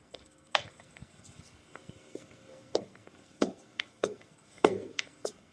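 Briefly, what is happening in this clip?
Handling noise: the camera's microphone bumping and rubbing against clothing as it is carried about.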